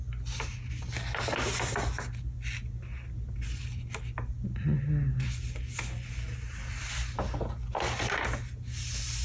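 Sketchbook pages being turned and handled: two spells of paper rustling, about a second in and again about seven and a half seconds in, with a few small taps between, over a low steady hum.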